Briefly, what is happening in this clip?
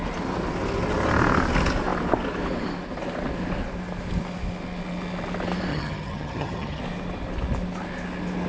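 Electric off-road motorbike's motor whining as it is ridden, its pitch rising and falling several times with speed, over a steady low rumble from the rough trail.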